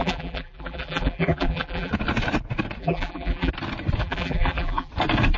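Plastic trim of a Volvo V70's rear centre console being slid and pressed into place, its clips locking: a string of small clicks, knocks and rattles, with a louder knock near the end.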